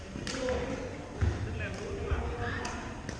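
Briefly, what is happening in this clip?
Badminton play on a gym's hardwood floor: sharp racket strikes on shuttlecocks all through, a few short sneaker squeaks, and voices of players talking.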